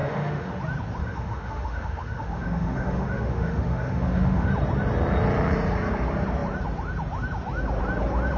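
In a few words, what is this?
siren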